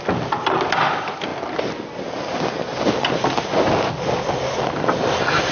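Rubbing and rustling noise on a clip-on wireless microphone while walking, with several sharp clicks and knocks as doors are pushed closed.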